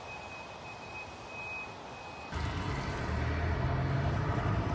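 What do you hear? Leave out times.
Car engine and road noise heard from inside the cabin.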